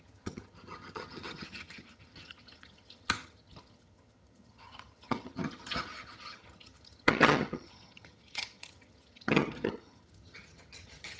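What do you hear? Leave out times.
Food-preparation handling: about nine sharp knocks of utensils or items set down on a hard surface at irregular intervals, with soft rustling and rubbing between them.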